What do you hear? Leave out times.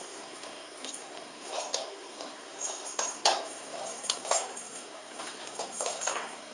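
Small bells on a jester-hat cat toy jingling in short, irregular bursts as kittens bat and tug at it, with light taps of paws and toys on the wooden floor.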